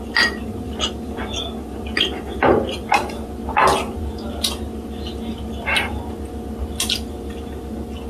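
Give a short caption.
Eating sounds: wooden chopsticks and a wooden spoon clicking and tapping against ceramic bowls and plates at an uneven pace, with chewing in between.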